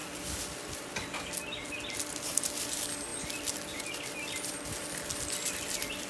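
Golden retriever puppies rustling through a clump of grass and scuffing on gravel: a light, steady crackle of small clicks. Birds chirp faintly a few times.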